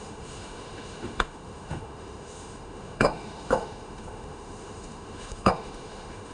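A few faint, sharp taps and clinks, about five in all, as a glass mixing bowl and a silicone spatula knock against a ceramic serving bowl while salad is scraped out. Otherwise near silence.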